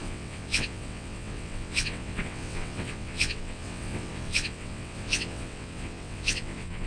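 Nail polish brush stroking across toenails: six short, crisp swipes roughly a second apart, faint.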